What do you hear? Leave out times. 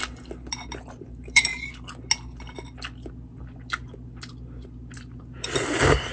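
Close-up eating of instant ramen: chewing, with scattered small clicks of chopsticks against the bowl.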